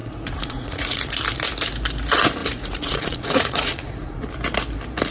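Foil wrapper of a Topps Gold Label baseball card pack crinkling and tearing as it is pulled open by hand, a run of crackles loudest about halfway through.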